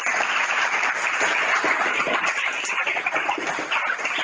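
Audience applauding, dense clapping from many hands.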